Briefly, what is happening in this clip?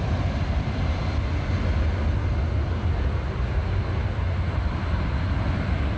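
Boeing 767-300's two turbofan engines spooling up for takeoff: a steady low hum.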